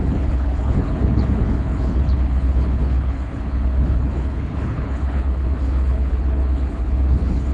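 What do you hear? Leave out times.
Norfolk Southern SD40E helper locomotives on the rear of a coal train passing and pulling away.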